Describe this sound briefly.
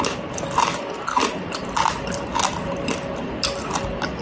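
Close-miked mouth sounds of eating pieces of crispy pata (pork knuckle).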